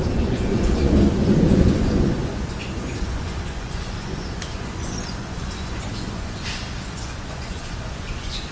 Via Lanzone, Milano MI, Italy - Rain in a milanese garden
Recorded with omni pair of mics from a balcony overlooking a city centre hidden garden